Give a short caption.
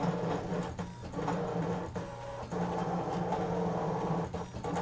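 Brother ScannCut cutting machine drawing with its draw pen: its motors hum and whir steadily as the carriage and mat move, with many short clicks along the way.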